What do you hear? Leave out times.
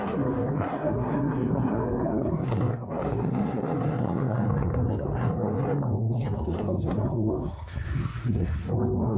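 Steady rush of wind over the microphone, with road noise, from a motorcycle riding along a road.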